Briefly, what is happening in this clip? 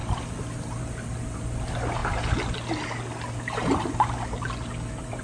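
Pool water splashing and trickling as a child swims and wades through it.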